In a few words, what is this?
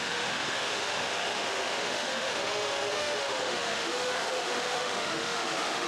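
truck engine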